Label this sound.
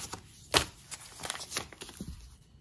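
paper envelope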